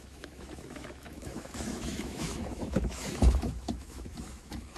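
A car's rear seat being lifted and folded by hand: fabric-covered cushion and seat hardware rustling and shifting, with a couple of dull thumps, the clearest about three and a half seconds in and another near the end.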